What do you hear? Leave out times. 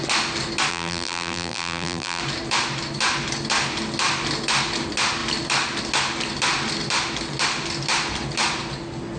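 One-legged hopping robot bouncing in place.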